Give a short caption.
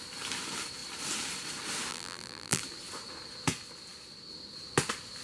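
Sharp knocks of a tool hacking pieces off a termite mound.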